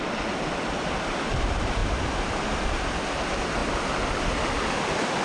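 Steady rush of river water over small rapids, heard from an inner tube drifting toward them. A low rumble joins in from about one and a half seconds in.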